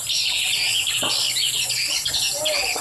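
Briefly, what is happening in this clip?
Swiftlets chirping and twittering densely, the call sound broadcast from a swiftlet house to lure edible-nest swiftlets, over a steady high-pitched hiss.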